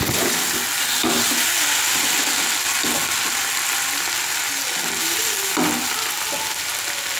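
Prawn, onion and tomato curry sizzling in a kadai on a gas flame while a spatula stirs it, with a few knocks of the spatula against the pan; the loudest knock comes near six seconds in.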